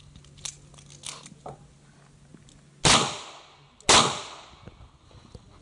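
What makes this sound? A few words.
revolver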